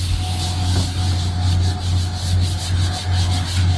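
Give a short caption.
Cloth rubbed back and forth over a chalkboard in quick repeated strokes, wiping off chalk writing.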